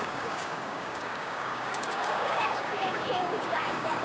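Steady outdoor street noise from traffic, with faint, indistinct voices in the background.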